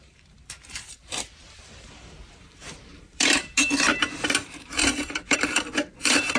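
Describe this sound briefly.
Steel and friction clutch plates of a ZF 8HP55 automatic transmission clinking as they are handled and stacked into the clutch pack.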